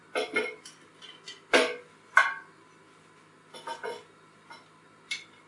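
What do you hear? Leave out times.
Sheet-metal parts being handled on a workbench: a steel bracket knocked and clinked against a steel frame in scattered sharp taps.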